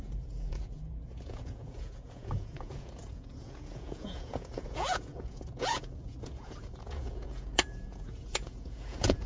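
A jacket being put on and zipped up in a car: fabric rustling, two quick zipper pulls a little past the middle, and a few sharp clicks near the end.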